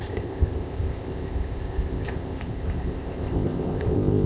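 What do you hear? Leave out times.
Outdoor background.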